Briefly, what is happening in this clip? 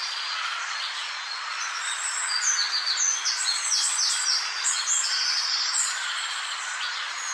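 Outdoor birdsong over a steady background hiss.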